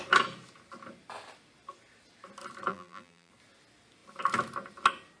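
Socket and inch-pound torque wrench clinking on the pinion nut of a Ram 1500 9.25" rear differential as the pinion is turned over to read its turning torque, checking the pinion bearing preload. Scattered metallic clicks and rattles with short pauses, and one sharp click about five seconds in.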